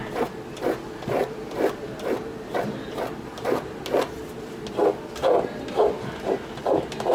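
Repeated scraping strokes of a thin wooden stick dragged through wet acrylic paint on a canvas, about two strokes a second, louder in the second half.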